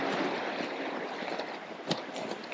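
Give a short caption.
Vehicles driving through a flooded street, their tyres pushing through and spraying floodwater in a steady rush.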